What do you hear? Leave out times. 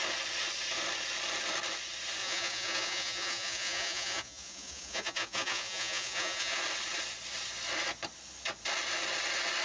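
Air carbon arc gouging: a copper-coated carbon rod arcing against the steel ejector rail of a Caterpillar 637E scraper while a compressed-air jet blows the molten metal away, gouging out the worn rail. A loud, harsh, crackling hiss that breaks off for a moment several times.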